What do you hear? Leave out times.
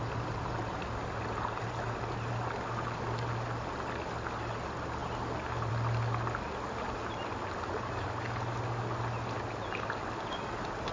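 Shallow rocky creek running over stones, a steady rushing babble of water.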